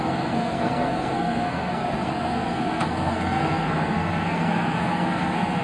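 Bucyrus-Erie 54B crawler crane's engine running steadily while its clamshell grab holds a stone boulder aloft; about three seconds in there is a short click and a new, lower steady tone joins the engine sound.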